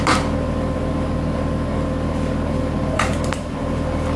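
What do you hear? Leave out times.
Computer mouse buttons clicking.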